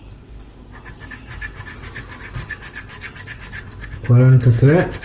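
Scratch card's scratch-off coating being scraped away in rapid strokes, several a second, starting about a second in.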